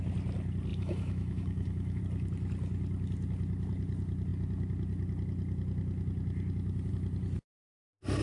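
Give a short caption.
Fiat 480 tractor's three-cylinder diesel engine running steadily to drive an irrigation water pump, a faint low hum from a distance.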